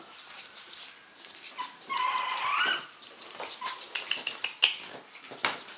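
Three-week-old French bulldog puppies whimpering as they play. About one and a half seconds in there is one loud whine lasting nearly a second that rises in pitch at the end, followed a second or so later by a few short high squeaks. Light clicks of paws on the tile floor run through it.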